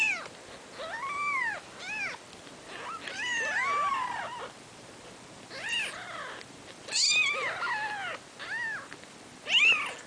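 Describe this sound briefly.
Newborn kittens, four days old, mewing.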